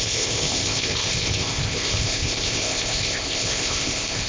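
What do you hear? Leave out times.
Kitchen tap running onto a new water-filter cartridge held under the stream, water splashing into a stainless-steel sink. The cartridge is being flushed after its ten-minute soak.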